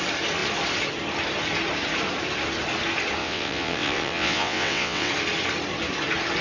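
Water running from a bathtub spout into the tub and splashing over a hand held under the stream: a steady rush.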